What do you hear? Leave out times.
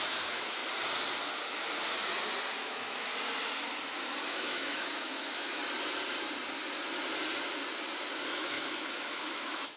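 Pressure washer jet spraying onto concrete: a loud, steady hiss of water with the machine's engine humming underneath.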